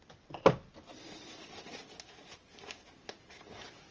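Small-parts handling while polishing a Glock trigger part: one sharp knock about two-thirds of a second in as the wooden block and polish swab are set down, then soft cloth rustling with small clicks as a rag wipes excess polish off the part.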